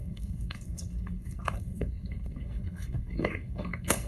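Close-up biting and chewing of a soft ube ensaymada pastry: moist mouth clicks and smacks scattered over a low steady hum, with one sharper click about four seconds in.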